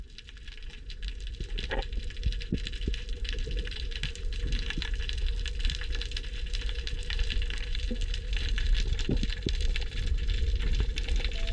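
Underwater ambience heard through a diving camera: a steady crackling hiss over a low rumble, broken by a few sharp clicks, with a brief thin tone near the end.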